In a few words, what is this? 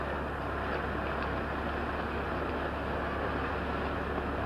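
background noise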